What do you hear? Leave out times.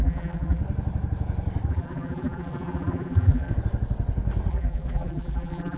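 Motorcycle engine running steadily while riding, heard from the handlebar, with a fast even pulse from its firing.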